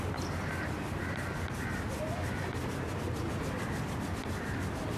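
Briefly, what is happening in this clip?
A hand rubbing a puppy's fur close to the microphone, with faint animal calls now and then in the background and a few small sharp clicks.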